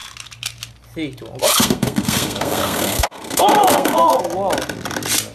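Beyblade spinning tops launched into a clear plastic Beystadium: a loud rasping whirr starts suddenly about one and a half seconds in and cuts off abruptly with a knock about a second and a half later. It is followed by an excited voice and a few sharp clicks of the tops striking.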